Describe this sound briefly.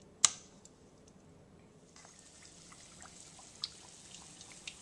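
Metal tongs clicking against a plastic bowl of tempura batter.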